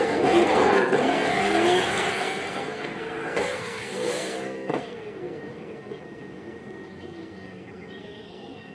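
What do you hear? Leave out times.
Traxxas Slash 4x4 VXL RC short-course truck's brushless electric motor whining, its pitch rising and falling with the throttle, over the noise of its tyres on dirt.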